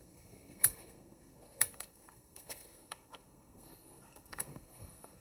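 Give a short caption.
Scattered small, sharp clicks with quiet handling noise between them.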